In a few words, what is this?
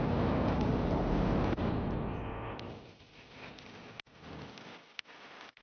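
wind noise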